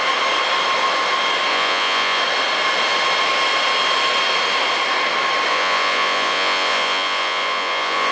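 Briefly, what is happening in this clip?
Boeing B-52 Stratofortress's eight jet engines running on the ground with a loud, high whine.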